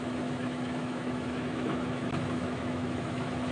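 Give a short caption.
Steady mechanical hum with one constant low tone, like a machine or engine running, with a few faint clinks of metal parts.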